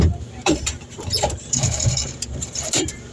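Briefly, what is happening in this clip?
Metal levers of an old aircraft's throttle quadrant being pushed and pulled by hand, giving a run of irregular clicks, knocks and rattles.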